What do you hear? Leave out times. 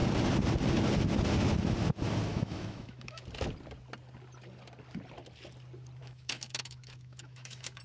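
Bass boat running fast across open water: outboard engine drone buried in heavy wind and hull-on-wave noise.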